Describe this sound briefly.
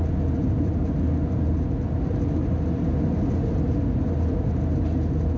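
Steady cabin noise of an Airbus A320 in flight, heard inside the cabin: a low, even drone of the engines and the rush of air past the fuselage.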